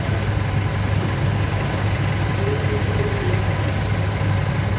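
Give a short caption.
Diesel engine idling steadily, an even low hum that does not change.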